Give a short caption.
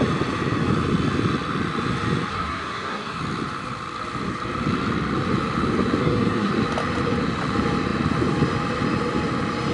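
Kubota M6040SU tractor's diesel engine running steadily as it drags a rotary cultivator through wet paddy mud.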